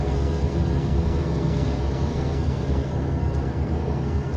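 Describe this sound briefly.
Steady engine drone and road noise of a heavy vehicle heard from inside its cab, moving slowly in traffic.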